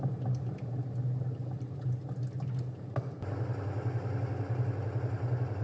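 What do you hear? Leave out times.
Sharp top-loading washing machine's motor running on the spin cycle.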